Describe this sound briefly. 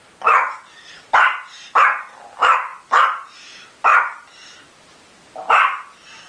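Yorkshire terrier barking over and over: short, sharp barks in quick runs of two to five.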